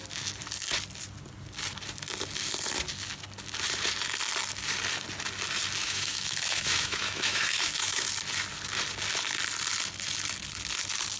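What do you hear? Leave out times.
Soapy natural car-wash sponge being torn apart by hand: irregular crackling, ripping bursts as the foam pulls apart, with a few sharp clicks among them.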